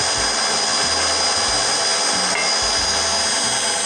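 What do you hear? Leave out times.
KitchenAid Artisan stand mixer running steadily at a turned-down speed, its beater working cake batter as flour is added.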